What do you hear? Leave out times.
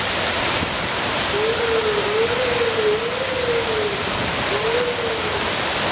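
Storm floodwater pouring over a lake spillway: a loud, steady rush of falling, churning water, the high flow coming from 4 to 5 inches of rain in a day.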